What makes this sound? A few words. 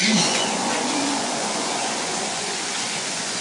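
macaw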